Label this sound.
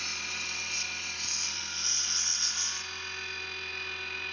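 wood lathe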